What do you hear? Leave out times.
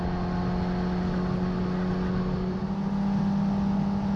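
Outboard motor driving a bass boat at speed, running steadily with a whine whose pitch climbs in a few steps.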